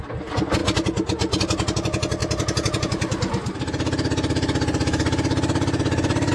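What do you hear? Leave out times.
Small boat engine of an outrigger bangka starting suddenly and running with rapid, even firing beats.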